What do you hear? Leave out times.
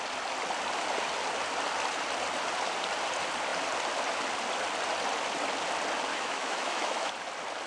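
Rocky stream running over stones: a steady rush of water.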